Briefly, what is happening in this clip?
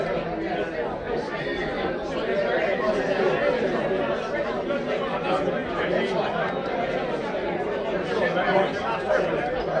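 Indistinct chatter of many voices in a busy pub, a steady babble with no one voice standing out.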